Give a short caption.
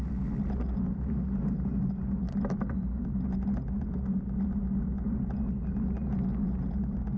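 Mountain bike riding along a dirt singletrack, heard as a loud, steady low rumble on a bike- or helmet-mounted camera microphone, with occasional small clicks and rattles.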